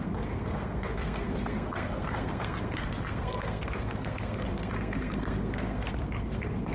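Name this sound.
footsteps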